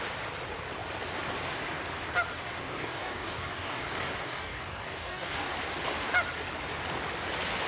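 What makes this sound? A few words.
goose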